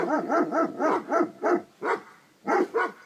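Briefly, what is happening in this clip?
Maremma sheepdog puppies barking in high-pitched yaps.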